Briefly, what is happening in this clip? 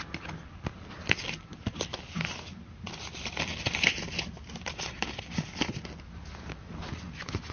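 Battle Spirits trading cards being handled and flipped through.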